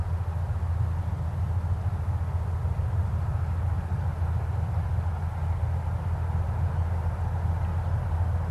Veerweg, Bronkhorst, Netherlands - Kunstgemaal Boot.
Ramblers, boat, distant traffic
Zoom H1.